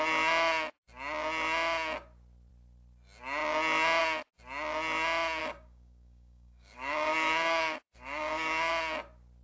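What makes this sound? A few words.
cow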